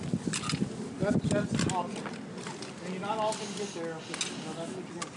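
People talking, with a few brief sharp clicks between the words.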